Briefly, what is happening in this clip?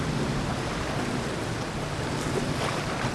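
Motor yacht engines running as the boats cruise past, with water washing in their wake and wind buffeting the microphone.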